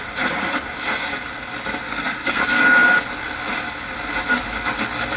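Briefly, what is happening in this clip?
Shortwave static from a 1937 Philco 37-630 tube radio's loudspeaker as the tuning dial is turned across a band that is nearly dead.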